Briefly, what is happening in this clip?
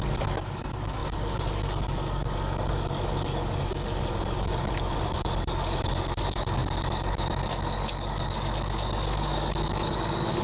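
Caterpillar 3406 diesel of a Peterbilt truck running steadily as the truck drives along, a continuous low drone.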